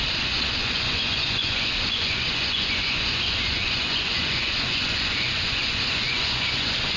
茅埔坑溪生態公園, Nantou County - Early morning
Early morning, Crowing sounds, Bird calls
Nantou County, Puli Township, 桃米巷11-3號